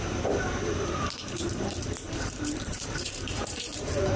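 Fingers picking through dry-roasted jackfruit seeds in a nonstick frying pan, giving an irregular patter of small dry clicks and crackles as the seeds tap the pan and their papery skins flake off, from about a second in to near the end.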